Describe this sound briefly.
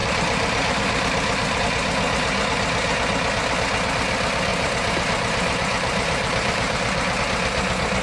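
Diesel engine of a small narrow-gauge field-railway locomotive running with a fast, even beat as it pulls a passenger train, slowly getting quieter as it moves away.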